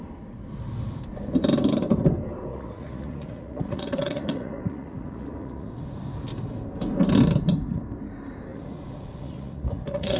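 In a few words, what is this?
knockout punch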